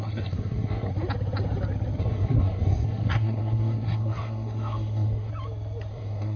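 Asian elephants rumbling: one long, steady low rumble, with a couple of sharp knocks about two and a half seconds in.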